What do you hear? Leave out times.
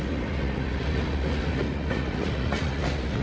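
Freight cars of a long mixed freight train rolling past close by: a steady rumble of steel wheels on rail, with wheels clacking over rail joints.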